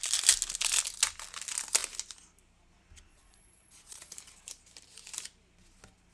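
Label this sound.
foil wrapper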